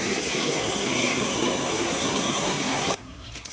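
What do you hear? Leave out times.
Small campfire of dry sticks crackling with sharp snaps as sticks are laid on it, and birds chirping now and then.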